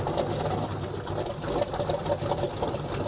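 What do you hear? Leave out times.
Motorboat engines idling steadily with a fast, even pulse.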